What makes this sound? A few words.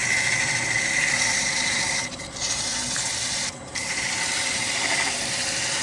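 sanding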